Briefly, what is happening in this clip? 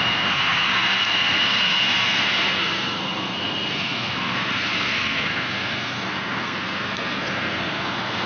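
Claas Lexion 750 combine harvester working in wheat: a steady heavy machine drone.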